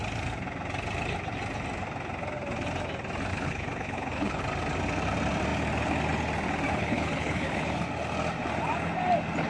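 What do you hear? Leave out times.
Powertrac diesel tractor engines running under load while one tractor tows another out of deep mud on a rope, with people's voices over the engines.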